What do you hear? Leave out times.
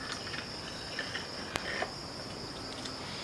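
Steady high-pitched chirring of crickets.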